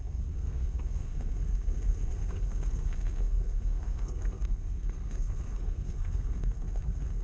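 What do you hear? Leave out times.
Riding noise from a loaded bicycle on a gravel towpath: wind buffeting the microphone and tyres rolling over gravel make a steady low rumble.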